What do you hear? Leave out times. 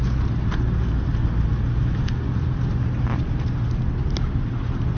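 A steady low engine hum, with a few faint scattered ticks over it.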